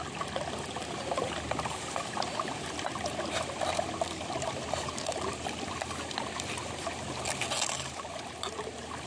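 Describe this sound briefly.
Shallow stream trickling and rushing steadily over stones, with occasional sharp clicks and cuts as a knife slices through a watermelon.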